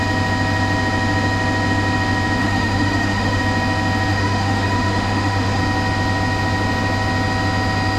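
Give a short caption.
Steady mechanical drone, like an engine running, with several constant whining tones over a low hum; it does not change at all.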